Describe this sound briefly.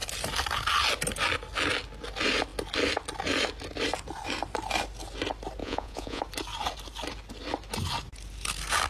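Close-up crunching and chewing of fluffy freezer frost, bite after bite.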